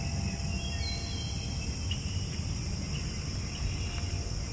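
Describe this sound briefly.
Insects buzzing steadily and high.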